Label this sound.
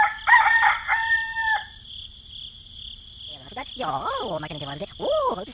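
rooster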